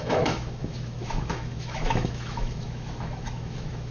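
Dishes being handled and washed at a kitchen sink, with water. A couple of sharp clinks come near the start, then scattered lighter knocks, over a steady low hum.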